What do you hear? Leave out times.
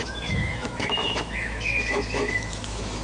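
Small birds chirping over and over.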